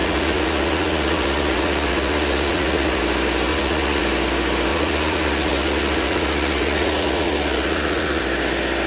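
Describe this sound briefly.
Farm tractor engine running steadily at idle, turning a grain mill through a shaft welded onto the tractor's gearbox, as one unbroken mechanical drone with a deep hum.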